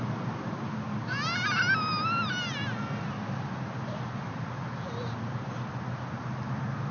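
A toddler's high-pitched squeal, wavering in pitch, about one and a half seconds in and lasting roughly a second and a half, over a steady low background hum.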